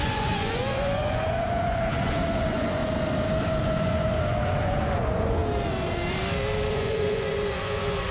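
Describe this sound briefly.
5-inch FPV quadcopter's motors and propellers whining, heard from the drone itself, over a low rush of air.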